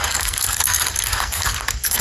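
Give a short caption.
Paper pages of a handmade envelope journal rustling and crinkling as it is handled and flipped through, a run of irregular soft crackles.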